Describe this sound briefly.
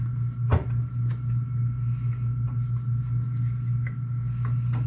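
Scattered light clicks and taps of metal parts being handled as a two-stroke engine's clutch assembly is worked onto its shaft, where it sticks on an O-ring.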